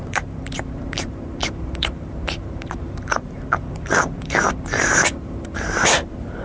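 A spoon clicking and scraping in a clear plastic bowl of Tubby Custard as it is eaten slowly: small light clicks at first, then louder, longer scrapes and mouthfuls from about halfway in. Near the end there is a louder, longer sound.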